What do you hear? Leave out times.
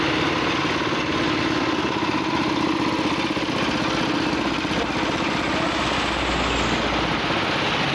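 Small single-cylinder engine running steadily at a constant speed, belt-driving a brass plunger pressure-washer pump.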